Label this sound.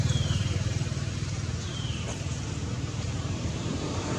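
vehicle engine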